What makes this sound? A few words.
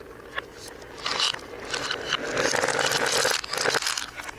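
beads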